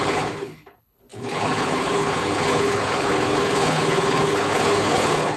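Serger (overlocker) running at a steady speed as it stitches a seam, stopping for a moment about a second in, then running again until just before the end.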